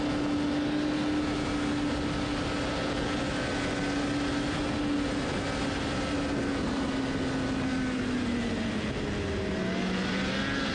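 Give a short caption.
Snowmobile engine running steadily at trail speed.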